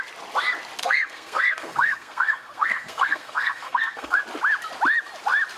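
An animal calling over and over: a short note that rises and falls, about twice a second, very regular. Under it, water splashing as someone wades through a shallow stream.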